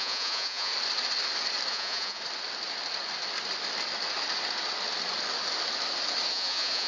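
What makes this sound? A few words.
model train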